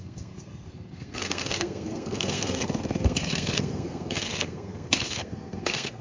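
Repeated scraping strokes on a hard surface, starting about a second in, about one a second at first and then quicker, with a single sharp knock near the middle.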